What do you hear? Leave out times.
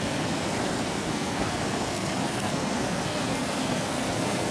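Creek water pouring over a small concrete dam, a steady rush with no letup.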